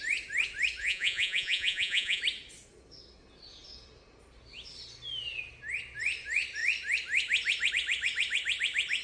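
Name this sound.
cardinal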